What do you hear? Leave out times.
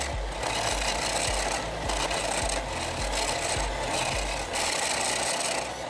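Turning chisel cutting a spinning wooden blank on a wood lathe: a rough rasping scrape that swells and fades as the tool is pressed in, over the lathe's low hum.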